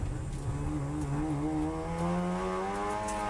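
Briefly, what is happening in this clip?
Turbocharged twin-rotor rotary engine of a Mazda RX-7 FD3S race car, heard from inside the cabin under hard acceleration.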